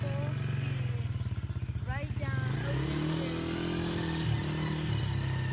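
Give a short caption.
A 110cc quad's small single-cylinder engine running under way, its pitch rising and falling with the throttle.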